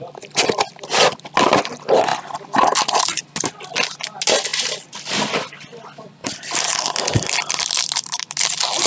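Hands opening a small cardboard card box and tearing open a foil trading-card pack. Irregular crinkling and crackling of the foil wrapper, busiest over the last three seconds as the cards are pulled out.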